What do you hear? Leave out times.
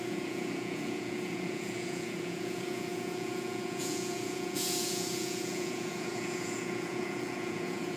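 Automatic tunnel car wash running, heard from inside a car: a steady machinery hum with a constant low tone under spinning cloth brushes and water spray.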